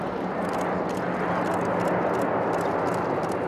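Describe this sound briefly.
Jet engines of an Airbus A300 freighter on final approach, giving a steady rushing noise as the aircraft passes low.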